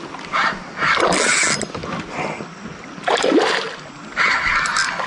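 Fishing reel being cranked in three short spells while a smallmouth bass pulls on the line.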